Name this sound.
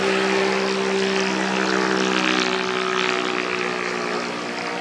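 engine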